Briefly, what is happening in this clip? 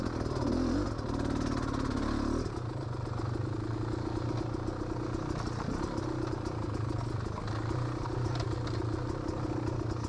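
Engine of an off-road vehicle running as it works over a rough, rooty and rutted trail, with clatter from the bumps.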